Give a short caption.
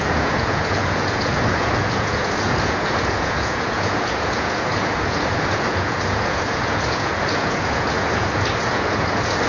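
Steady rain falling on a corrugated roof: a dense, even hiss with scattered drop ticks, unchanging throughout.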